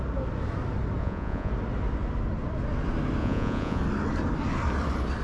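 City street traffic: cars and other vehicles running through a busy intersection, with one passing vehicle growing louder in the second half.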